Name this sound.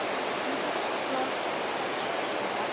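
river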